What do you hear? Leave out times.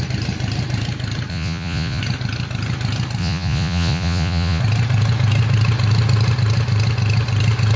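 A 1917 Henderson inline four-cylinder motorcycle engine running steadily.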